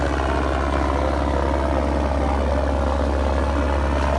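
Sonalika 60 tractor's diesel engine running steadily under heavy load as it drags a disc harrow through the soil, pouring black exhaust smoke.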